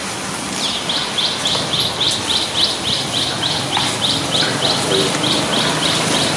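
A rapid series of short, high chirps from an unseen animal, about four a second, starting about a second in and stopping near the end, with a couple of sharp ticks among them.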